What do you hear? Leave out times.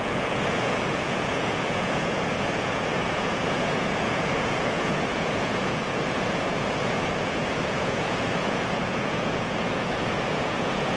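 Dettifoss waterfall's huge volume of falling and churning water making a loud, steady, unbroken rush.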